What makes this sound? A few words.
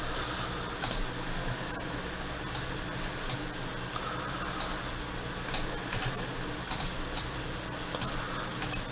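computer mouse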